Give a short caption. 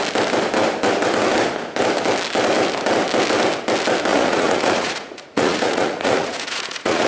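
Aerial fireworks going off in a dense, nearly continuous barrage of bangs and crackles.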